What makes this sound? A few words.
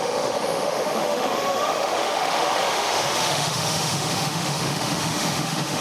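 jet engine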